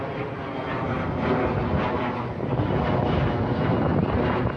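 Steady, loud rushing vehicle noise with no clear start or stop.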